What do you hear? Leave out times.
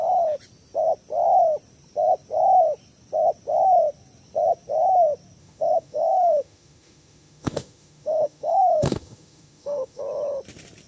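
Spotted dove cooing: a long run of short, mellow coos in clustered phrases with brief pauses between them.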